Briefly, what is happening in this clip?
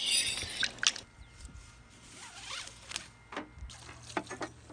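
A fork scraping and clinking in a bowl of cubed fish sitting in citrus marinade.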